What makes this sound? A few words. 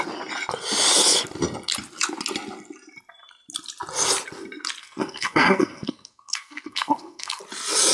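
chewing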